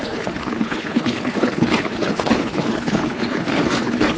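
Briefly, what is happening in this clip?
Polygon Siskiu T8 mountain bike rolling down a loose, rocky dirt trail: tyres crunching and skittering over gravel and stones, with a dense rattle of small clicks from the bike, and wind on the microphone.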